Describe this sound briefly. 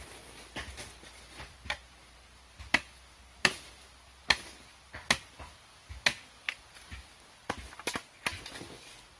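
Machete chopping and trimming a bamboo pole.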